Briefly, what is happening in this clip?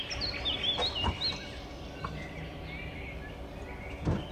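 Many small birds chirping busily, with scattered sharp clicks and knocks in between.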